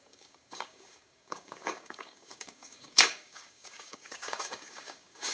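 A paperboard retail box being opened by hand: scattered rustles and scrapes of the cardboard flaps, with one louder crackle a little past the middle, and a plastic case sliding against the cardboard near the end.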